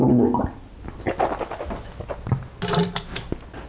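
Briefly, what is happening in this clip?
A man gargling a mouthful of water with his head tilted back.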